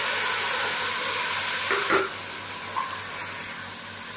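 Chopped tomatoes, coriander and curry leaves sizzling as they are tipped into hot oil and fried onions in a pressure cooker pan. The hiss is loudest at first and eases after a sharp knock about two seconds in, with a lighter knock a second later.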